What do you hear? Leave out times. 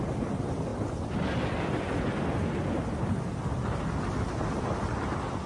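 Thunderstorm.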